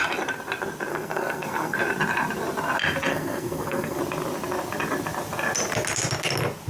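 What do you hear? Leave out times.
Glass marble running through a wooden Cuboro marble run: a cluster of sharp wooden clacks as it drops through the blocks.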